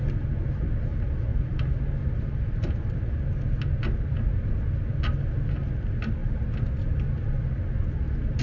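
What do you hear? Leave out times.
Irregular light metallic clicks and taps of fasteners and parts being handled while screws are worked loose on a power wheelchair's frame near its motor-gearbox, over a steady low hum.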